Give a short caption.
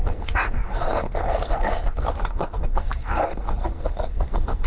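Close-miked eating: wet chewing and lip-smacking clicks in quick succession, broken by a few longer breathy puffs.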